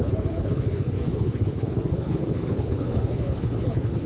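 Low, steady rumble of a motorcycle engine and surrounding motorbike and rickshaw traffic moving slowly in a congested street, with faint voices of people mixed in.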